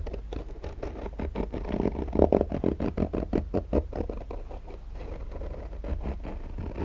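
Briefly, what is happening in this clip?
Fingernails scratching the textured woven-fabric cover of a zippered hard-shell sunglasses case, a soft rasping scratch in short strokes.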